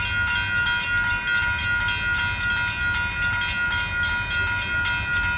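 Level-crossing warning bell ringing steadily with rapid, evenly spaced strokes while the crossing signals are active, over a low rumble.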